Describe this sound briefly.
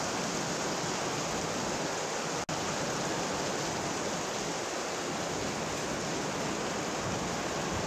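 Heavy tropical rain pouring down in a steady, even rush.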